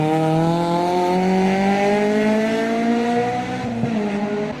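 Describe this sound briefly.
Honda Integra race car's four-cylinder engine accelerating hard.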